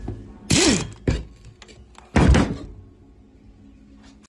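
Electric impact wrench driving a gear puller's centre screw in three short bursts, each winding down as it stops, to pull the rusted flywheel off a small four-stroke engine's crankshaft.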